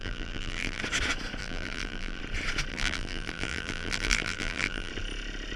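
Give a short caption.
Dirt bike engine running at low revs on a rough, rocky descent, with repeated knocks and scrapes from the bike over rocks.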